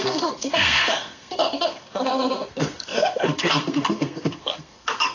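A woman laughing in repeated short bursts, with a word spoken among the laughs.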